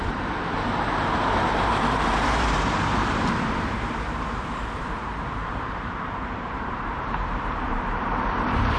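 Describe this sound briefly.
Road traffic.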